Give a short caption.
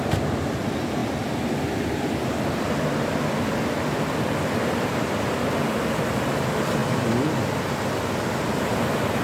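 Rushing mountain river tumbling over rocky rapids: a steady, even roar of water with no breaks.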